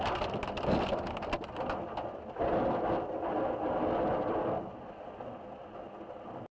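A head-on collision between a van and a lorry on the road ahead, heard through a car's dashcam as a burst of sharp cracking and crunching, followed by a louder stretch of rushing road noise. The sound cuts off abruptly near the end.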